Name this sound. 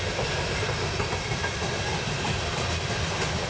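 freight train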